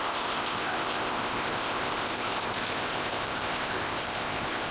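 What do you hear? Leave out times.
Steady pouring rain: an even hiss with many small drop ticks scattered through it.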